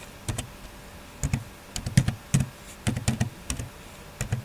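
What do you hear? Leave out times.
Typing on a computer keyboard: irregular keystrokes in short bursts with pauses between them.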